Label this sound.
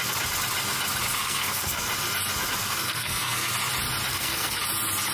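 water spray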